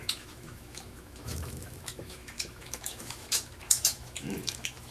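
Several people eating chicken wings and seafood boil with their hands: scattered sharp, wet clicks of chewing, lip-smacking and finger-licking at irregular intervals.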